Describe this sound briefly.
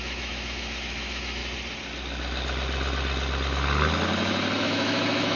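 1967 Shelby GT350's Paxton-supercharged 289 V8 idling just after a start.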